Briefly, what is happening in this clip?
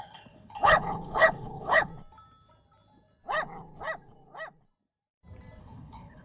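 Goats bleating.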